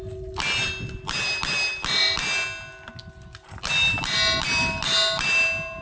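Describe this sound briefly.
About a dozen rapid gunshots at steel targets. Each hit leaves the struck plate ringing with a metallic clang.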